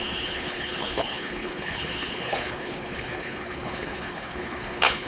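Sips taken from a paper cup, with three short gulps, the last the loudest, over a steady rumbling background noise with a faint hum.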